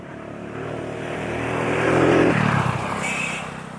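A motor vehicle's engine passing close by: it grows louder for about three seconds, peaks, then fades quickly as it moves away.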